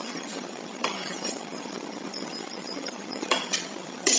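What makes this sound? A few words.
spoon and bowl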